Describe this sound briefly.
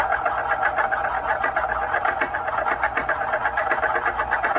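Metal Euler's disc spinning and rolling on a wooden countertop with a steady whirring rattle.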